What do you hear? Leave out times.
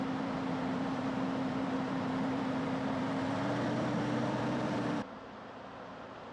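Scania V8 diesel snowblower running hard as it clears snow, heard in several cuts from inside the cab and from outside.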